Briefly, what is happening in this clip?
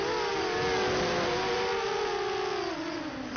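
Racing quadcopter's motors and propellers whining loudly, heard from the quad's onboard camera.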